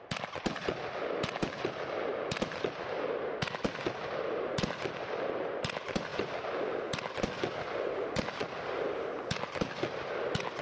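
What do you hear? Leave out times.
Weco Morpheus firework battery firing continuously.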